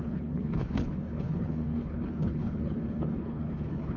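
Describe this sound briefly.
Steady low rumble of a car's engine and tyres on the road, heard from inside the moving car, with a few faint clicks.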